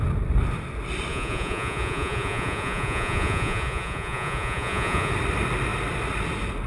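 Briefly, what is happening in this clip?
Airflow buffeting the camera microphone in flight under a speed wing: a steady, fluctuating wind rush, with a couple of brief sharper knocks.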